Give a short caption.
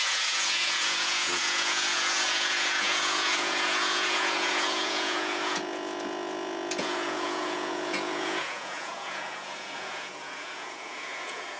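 Steam hissing from the iron of a high-pressure steam generator station as clothes on hangers are steamed vertically.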